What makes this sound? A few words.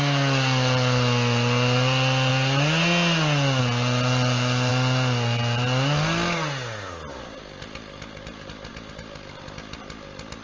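chainsaw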